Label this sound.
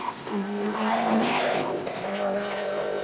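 race car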